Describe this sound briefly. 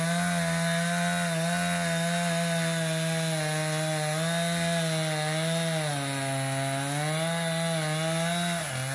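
Chainsaw engine running at high speed as it cuts into the base of a dead tree. Its pitch keeps wavering up and down as the chain bites and frees in the cut.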